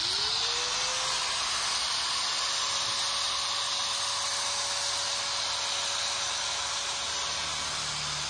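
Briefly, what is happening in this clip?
Hitachi 100 V, 720 W angle grinder running free with no load: its whine rises as it starts, holds steady.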